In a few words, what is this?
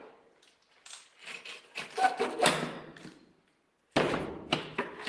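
knocks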